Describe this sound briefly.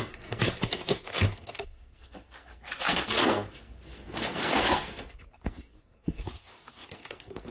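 Snap-off utility knife slicing the seal tape and cardboard of a large monitor box: a run of short rasping cuts and tearing rips with small clicks.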